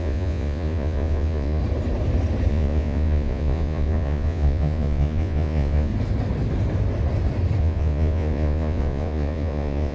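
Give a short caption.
Freight train of tank cars rolling steadily past, a continuous rumble of wheels on rails.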